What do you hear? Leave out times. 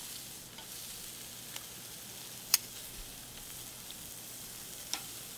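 Raw chicken sizzling on a hot grill grate, with sharp clicks from metal tongs tapping the grate now and then.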